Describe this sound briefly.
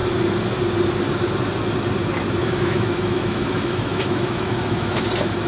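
Clam soup boiling hard in a stainless steel pot: a steady bubbling hiss with a steady hum beneath.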